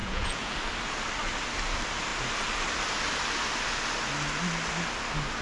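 Wind blowing across the microphone: a steady rushing noise with a heavy low rumble.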